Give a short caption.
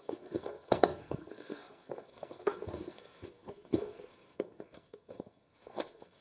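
Knife cutting a small hole through a cardboard panel: irregular spells of scraping and crackling strokes with short pauses between them.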